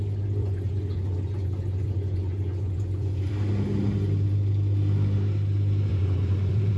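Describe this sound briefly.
Electrolux EWC1050 washing machine draining after the first rinse, its drain pump humming steadily.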